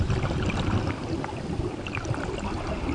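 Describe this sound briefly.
Scuba divers' regulator exhalations heard underwater.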